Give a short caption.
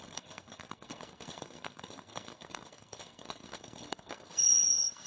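Ground fountain firework spraying sparks with a dense crackle.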